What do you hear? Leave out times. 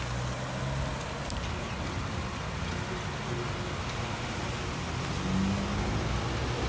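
Car driving on the road: a steady rumble of road and engine noise with a low hum under it.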